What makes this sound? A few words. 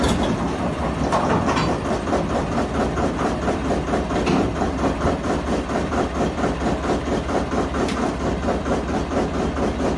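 locomotive engine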